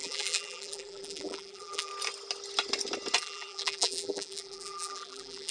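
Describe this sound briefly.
Irregular plastic clicks, taps and light rattles from hands handling the opened food processor's plastic housing, wiring and small switch board, over a steady background hum.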